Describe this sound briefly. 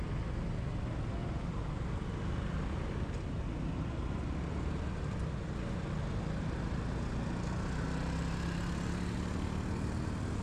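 Steady road and engine noise from a vehicle driving through city traffic.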